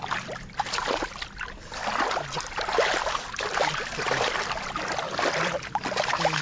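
Hands splashing and groping through shallow muddy water, a constant run of irregular splashes and sloshes.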